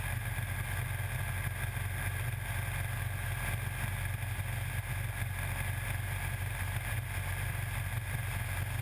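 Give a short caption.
Motorcycle cruising at a steady speed: a loud, unchanging low drone of engine and wind rush.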